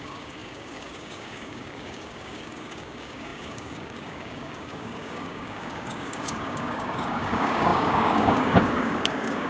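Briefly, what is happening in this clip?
Steady rush of wind and tyre noise picked up by a chest-mounted action camera on a moving bicycle.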